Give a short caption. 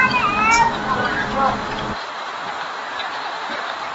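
Seagulls calling.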